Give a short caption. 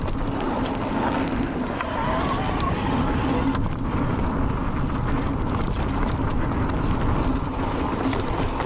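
E-mountain bike riding along a forest trail: steady rolling and wind noise, with a constant hum and scattered clicks and rattles from the bike.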